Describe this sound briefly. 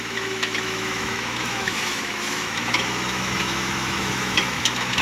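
Kubota KH-027 mini excavator's diesel engine running steadily, its note shifting a couple of times as the arm and bucket work. Scattered sharp clanks and knocks come over it as the steel bucket scrapes and spreads soil.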